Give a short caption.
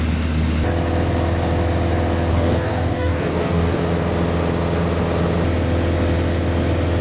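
Steady drone of a single-engine light aircraft's engine and propeller, heard inside the cockpit in flight.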